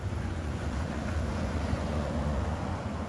Sound effects > Vehicles
Bus sound in Tampere Hervanta Finland